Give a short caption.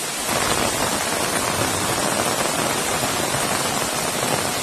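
Heavy rain falling steadily on roofs, leaves and wet ground, an even dense hiss of downpour.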